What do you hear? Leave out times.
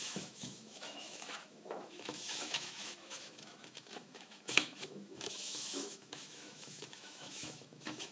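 A sheet of thin pink cardboard being handled and folded by hand on a tabletop: irregular rustling, rubbing and scraping as the card is rolled, flattened and its creases pressed down, with a couple of sharp taps.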